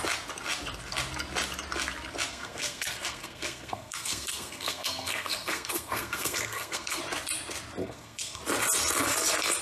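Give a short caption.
A person eating close to the microphone: biting and wet chewing of braised pork, bok choy and rice, with frequent sharp clicks of chopsticks against a ceramic bowl. The clicks and bites come in several louder spells.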